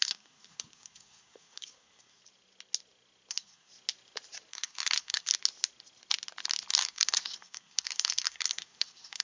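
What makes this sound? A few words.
foil wrapper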